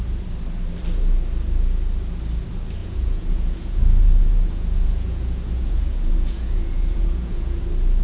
Tempelhofer Feld, Berlin, Deutschland - within deep manhole
havn't recognized this about 4 to 5 meter deep manhole before. standing wave of low frequency inside, and some dripping water. will reviste when outside sounds are present, which will probably influence the resonance inside. hot and quiet saturday morning.
Sony PCM D50, DPA4060)
Berlin, Germany, July 2013